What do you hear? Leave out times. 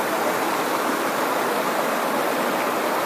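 Shallow river rushing over stones in a steady, even stream of water noise.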